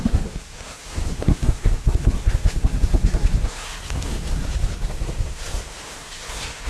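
Terry-cloth towel rubbed close against the microphone, giving a muffled rustle with a low rumble in uneven bursts, loudest from about one and a half to three and a half seconds in.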